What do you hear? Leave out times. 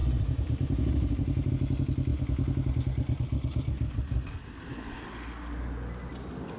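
Sport quad's single-cylinder engine running loud under way, its pitch falling as it slows.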